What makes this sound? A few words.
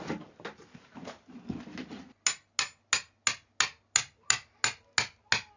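hammer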